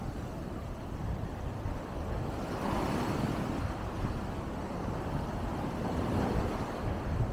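Small waves breaking and washing up a sandy beach, with wind rumbling on the microphone. A wave breaks about two and a half seconds in and its wash swells, then runs on steadily.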